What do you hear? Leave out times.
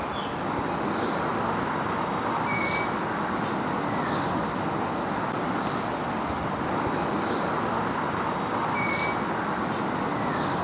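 Steady hum of distant motorway traffic, with small birds chirping repeatedly over it.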